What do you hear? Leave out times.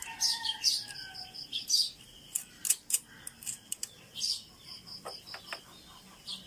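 A rooster crows.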